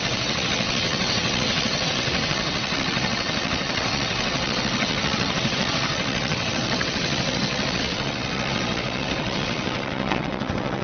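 Outboard motor running steadily at trolling speed, a constant even drone.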